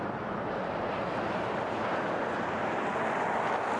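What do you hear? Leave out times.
Union Pacific rotary snow plow train at work clearing deep snow: a steady rumbling rush, with brief hissing swells now and then.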